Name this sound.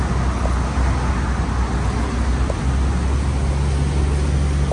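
vehicle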